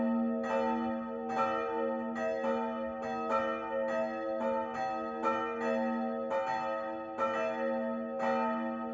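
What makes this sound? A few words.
church bell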